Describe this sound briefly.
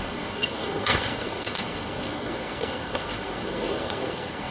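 Eachine Tyro129 carbon fiber frame plates and arms clicking and clinking against each other as they are handled and set down: a scatter of short, sharp clicks.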